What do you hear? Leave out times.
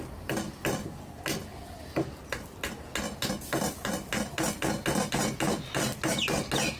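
A wooden mallet tapping a small wooden stick through a raw chicken into a sugar cane stalk.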